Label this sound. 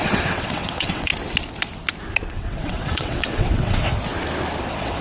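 goat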